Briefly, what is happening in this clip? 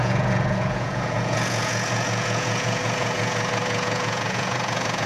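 Draper scroll saw running, its reciprocating blade chattering rapidly as it cuts an acrylic case panel.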